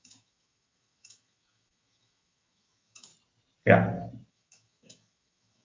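A handful of faint, sharp computer mouse clicks, spaced irregularly over a few seconds.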